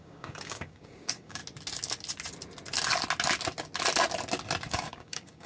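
Plastic wrapper of an Upper Deck hockey card pack crinkling and tearing as it is opened. The sharp crackles come thickest in the middle few seconds.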